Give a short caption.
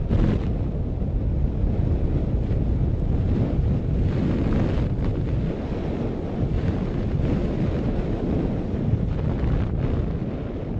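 Wind rushing over a goggle-mounted action camera's microphone during a downhill ski run, mixed with the hiss of skis sliding on packed snow.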